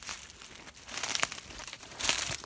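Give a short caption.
Footsteps crunching and rustling through dry leaf litter and twigs on a forest floor, in uneven bursts.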